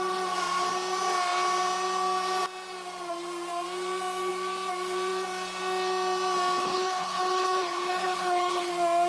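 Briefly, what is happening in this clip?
Corded electric lawn mower running steadily with a whining motor hum, its pitch sagging briefly now and then as it cuts through the grass.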